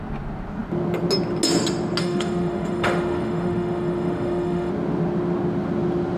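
Ceramic cups and plates clinking as they are set into a dish rack: several sharp clinks, one loud ringing clink about one and a half seconds in, and a last one about three seconds in. A steady low hum runs under it from about a second in.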